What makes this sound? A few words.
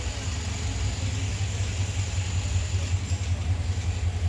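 diesel locomotive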